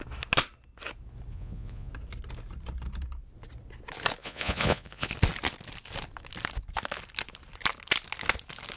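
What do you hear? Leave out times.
Plastic Nanaco pudding cups and their clear plastic tray handled close to the microphone: a busy run of sharp plastic clicks and crinkles.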